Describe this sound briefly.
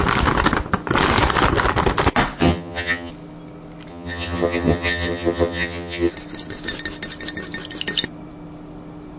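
Plastic bag rustling and flour pouring into a glass mixing bowl, in three spells.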